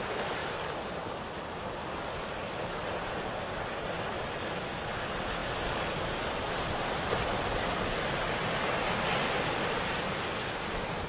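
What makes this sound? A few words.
crayon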